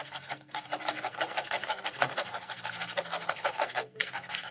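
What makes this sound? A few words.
grater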